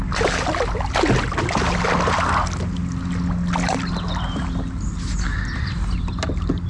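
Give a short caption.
A small wels catfish thrashing and splashing at the water's surface beside a kayak as it is played on a rod. The splashes come in irregular bursts.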